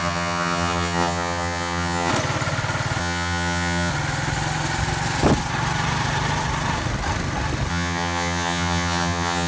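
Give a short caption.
Small motorcycle engine running steadily while riding, heard from the rider's seat, its tone shifting a few times along the way. Three sharp knocks break through, spread across the ride.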